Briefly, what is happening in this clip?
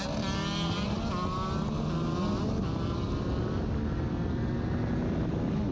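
Dirt bike engines revving.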